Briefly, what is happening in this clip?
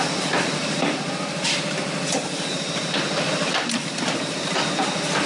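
Two-cavity automatic PET bottle blow-moulding machine running: a steady mechanical hum and hiss, broken by frequent irregular sharp clacks and knocks from its moving parts.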